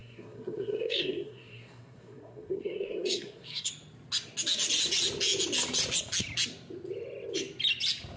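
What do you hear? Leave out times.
Budgerigar chicks chirping in long spells of rapid, scratchy calls. Short low coos repeat in the background.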